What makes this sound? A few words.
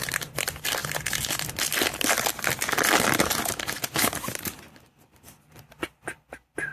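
card pack wrapper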